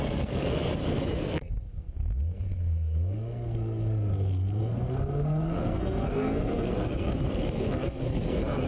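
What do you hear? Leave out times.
Car on an autocross run heard from an in-car camera: a loud, steady rush of wind and road noise over the engine.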